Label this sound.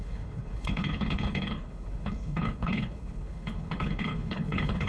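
chopsticks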